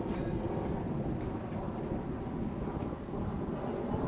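Steady low rumble of wind buffeting the camera microphone outdoors, with a few faint knocks from the handball game underneath.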